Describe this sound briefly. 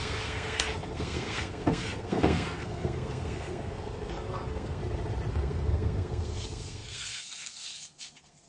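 A folded paper towel wiping and rubbing over a cast iron skillet, with repeated scraping strokes.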